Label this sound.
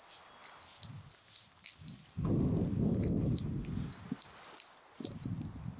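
bell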